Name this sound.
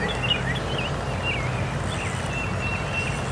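goose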